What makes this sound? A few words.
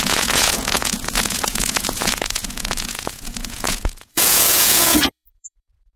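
static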